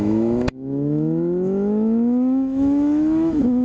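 Sport motorcycle's engine accelerating away from a standstill, its pitch climbing steadily through a gear, then dipping briefly and levelling off at a gear change near the end. A sharp click and short drop-out come about half a second in.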